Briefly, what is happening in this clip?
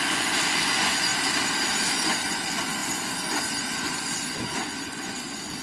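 John Deere 6250R tractor's six-cylinder engine working under load while it pulls a Case IH LB436 HD large square baler baling straw, with the baler's mechanism running.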